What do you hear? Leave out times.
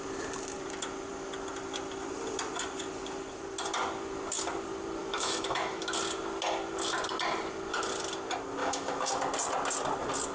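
Hand wrench tightening bolts on a steel tractor seat pan: scattered light metallic clicks and clinks.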